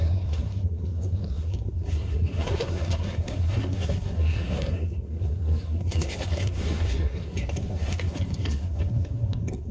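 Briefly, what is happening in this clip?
Person chewing a mouthful of bacon cheeseburger, with many small wet clicks of the mouth and jaw, over a steady low hum in the car cabin.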